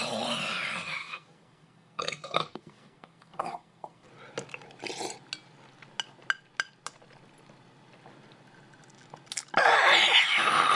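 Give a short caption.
A man spoons up ramen broth. A metal spoon clicks against a ceramic bowl amid soft slurps.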